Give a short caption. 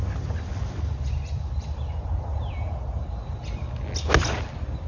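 Gap wedge striking a golf ball.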